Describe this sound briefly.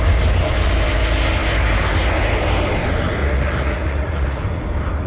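XCOR rocket engine of the Rocket Racer firing through takeoff and climb-out: a loud, steady, deep roar with hiss.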